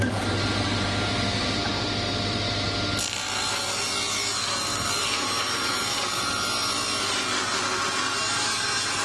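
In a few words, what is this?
tablesaw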